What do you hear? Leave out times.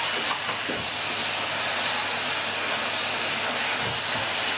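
Henry canister vacuum cleaner running steadily: a constant rush of sucked air with a faint high whine.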